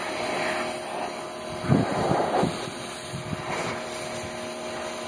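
Pressure washer running, its water jet spraying onto dirty clay roof tiles: a steady hiss over the washer's motor hum, briefly louder about one and a half seconds in.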